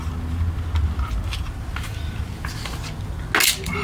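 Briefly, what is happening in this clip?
Small clicks and rustles of hands handling the plastic housing of an infrared beam sensor mounted on a brick wall.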